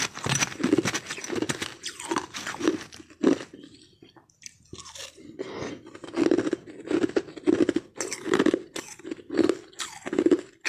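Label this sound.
ice chewing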